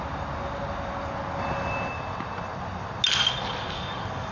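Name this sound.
baseball bat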